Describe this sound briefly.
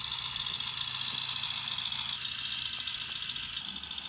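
Machinery running steadily with a rattle and a low hum.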